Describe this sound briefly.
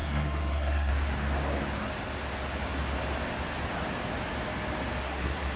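Twin Garrett TPE331 turboprops of a Gulfstream 690D climbing away after takeoff.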